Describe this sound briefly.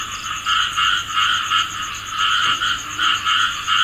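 A chorus of frogs calling: rapid trains of pulsed calls that come in bouts with brief lulls, over a steady high-pitched whine.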